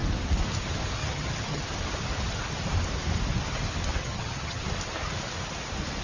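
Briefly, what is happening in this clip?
Continuous rushing noise over a deep rumble, like a rainstorm with thunder.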